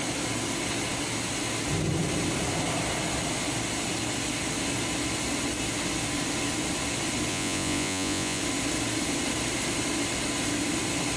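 PP meltblown filter cartridge machine running, with a steady rush of air from its suction blower, a steady hum and a high whine. A brief thump comes about one and a half seconds in.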